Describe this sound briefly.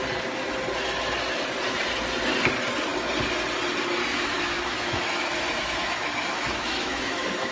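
Robot vacuum cleaner running steadily, its motor and brushes making an even whirring hum as it drives over a tile floor.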